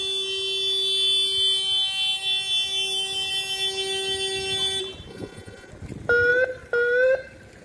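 Police car horn held in one long steady blast that stops about four and a half seconds in, then two short, loud siren-like blasts about half a second apart, each with a slight rising start. These are the honks a police convoy sounds as a farewell salute to a fallen officer.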